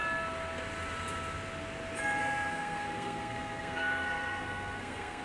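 Wako building clock tower's chime bells sounding the hour. Single notes of different pitch ring out about every two seconds, each left ringing, over steady street traffic noise.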